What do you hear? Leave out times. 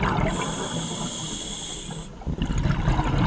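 Scuba diver breathing through a regulator underwater.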